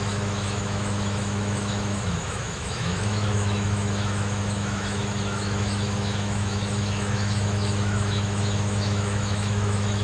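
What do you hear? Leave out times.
Outdoor neighbourhood ambience.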